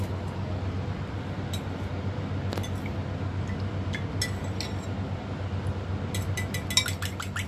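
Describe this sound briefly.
Metal fork clinking against a ceramic bowl of beaten egg and water: scattered light taps.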